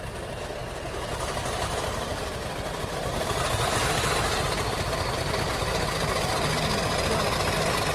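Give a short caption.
Class 50 diesel locomotive 50 007 accelerating away with its train.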